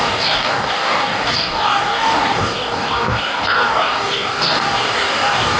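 Birds chirping: short, high, falling chirps repeated about once a second. A single sharp click just before the end.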